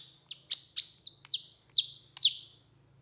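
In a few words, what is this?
shrike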